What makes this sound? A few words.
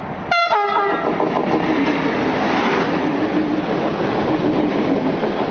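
train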